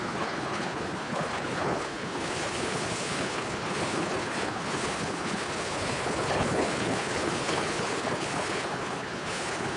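Lake Superior waves rolling in and breaking over a flat rock shoreline: a steady rush of surf that swells several times as individual waves crash and wash across the ledges.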